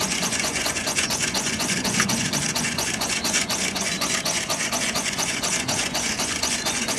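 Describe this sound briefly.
Burnac Vulcan live-steam model engine with a copper vertical boiler running steadily at speed, giving a fast, even beat.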